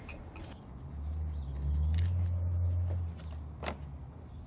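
A low rumble swells up about a second in and fades after about three seconds. A few sharp clicks come from hands handling the lawnmower's plastic air-filter housing.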